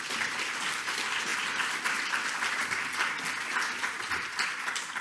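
Lecture-hall audience applauding a speaker at the end of a talk, steady clapping that starts suddenly and tapers off near the end.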